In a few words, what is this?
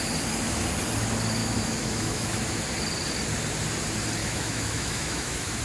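insect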